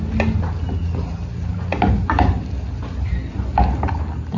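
Wooden spoon stirring corn kernels in a stainless steel pot, knocking against the pot about six times, with a quick double knock a little past the middle.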